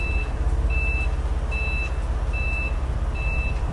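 Forklift backup alarm beeping steadily as it reverses, a single high tone repeating about once every 0.8 s, five beeps in all, over the low rumble of a running engine.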